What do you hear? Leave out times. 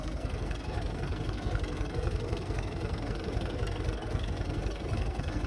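Tractor diesel engine running steadily, swelling slightly in loudness a few times.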